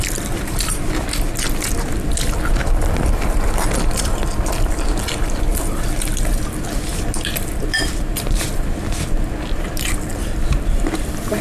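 Close-up chewing by several people eating fried rice by hand, with irregular wet mouth clicks throughout.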